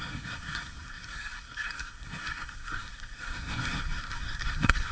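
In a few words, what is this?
footsteps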